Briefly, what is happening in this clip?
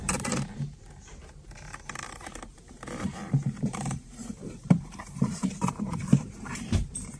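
Plastic gravity-feed pet water dispenser being handled and shifted on a tile floor: repeated scrapes, knocks and rattles of the plastic bowl and bottle, coming in spells with short pauses between.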